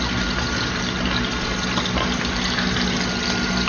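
Pot of bean broth simmering on a gas stove: a steady bubbling hiss, with a faint steady hum underneath.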